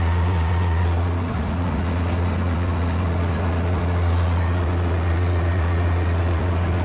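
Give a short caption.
Small crawler bulldozer's diesel engine running steadily while the machine is driven.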